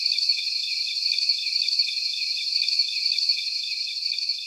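Crickets chirping in a steady chorus of high, fast-pulsing trills.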